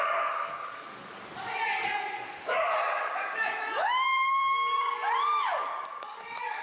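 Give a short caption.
Small dog barking and yipping repeatedly during an agility run, mixed with a person's excited calls.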